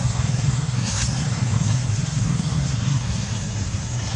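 Steady low rumble of an engine running, with one faint click about a second in.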